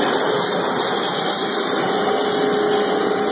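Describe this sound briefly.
Waterjet cutting machine running: a steady hiss and hum with two steady tones throughout.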